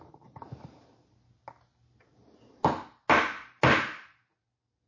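Hammer striking a pin punch three times in quick succession, about half a second apart, driving a roll pin the last bit into an AR-15 buffer; each blow rings briefly. A few light metal clicks of setting the punch come first.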